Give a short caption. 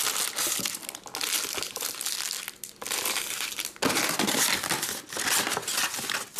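Shrink-wrap and packaging of a sealed trading-card box crinkling and tearing as it is opened.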